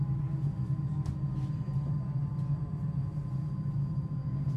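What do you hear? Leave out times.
Inside a Stockholm commuter train carriage.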